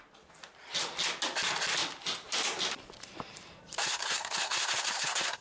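Airsoft gun firing on full auto in two long bursts of rapid, evenly spaced clicks, the second starting about four seconds in.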